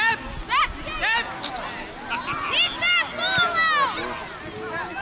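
Indistinct high-pitched shouts and calls from young players and sideline spectators during a youth soccer game: a string of short cries near the start and another cluster around the middle.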